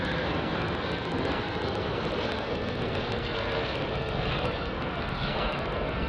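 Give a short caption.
Boeing VC-25A (747-200) jet on landing approach, its four turbofan engines running with steady noise and a high whine that slowly falls in pitch as it passes.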